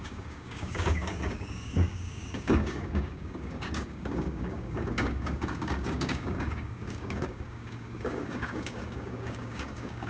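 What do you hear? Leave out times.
Crane Carrier garbage truck's diesel engine running at raised revs while the hydraulic cart tipper dumps a cart into the Leach rear-loader hopper.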